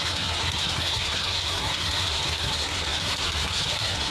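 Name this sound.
truck engine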